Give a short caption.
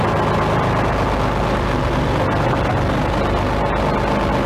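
Old John Deere four-wheel-drive tractor's diesel engine running steadily as the tractor is driven slowly forward.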